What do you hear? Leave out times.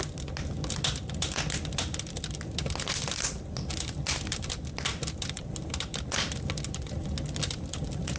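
Fire burning in a fireplace, crackling steadily with frequent small irregular pops and snaps over a low steady rumble.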